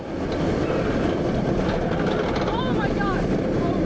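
Steady loud rush of wind and track rumble from the front row of a riding Bolliger & Mabillard inverted roller coaster, fading in at the very start, with a few short wavering high sounds around the middle.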